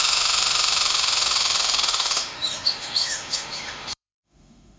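An added intro sound clip: a loud, dense hiss-like buzz for about two and a half seconds, then a string of quick falling chirps. It cuts off abruptly about four seconds in, leaving faint outdoor background.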